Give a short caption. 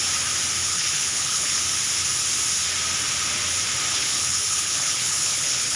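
Steady rushing hiss of a paint spray booth's air extraction, with a compressed-air spray gun spraying clear lacquer at times.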